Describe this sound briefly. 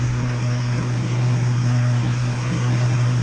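Aircraft engines running on the ramp.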